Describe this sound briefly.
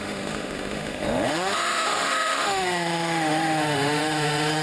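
Husqvarna T540xp two-stroke top-handle chainsaw idling steadily.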